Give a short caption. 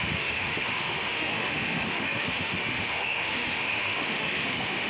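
LHB passenger coaches of an express train rolling past at speed close by: a steady loud running noise of steel wheels on rail, with a high hiss and irregular low clatter.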